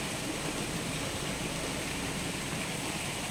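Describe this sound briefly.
Water splashing and churning steadily as a dense mass of red tilapia thrash at the surface, the sound of a feeding frenzy.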